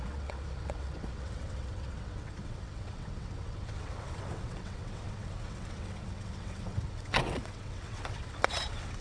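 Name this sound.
slingshot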